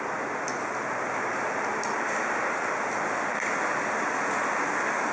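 Steady background hiss, with one sharp click a little before three and a half seconds in and a few fainter ticks.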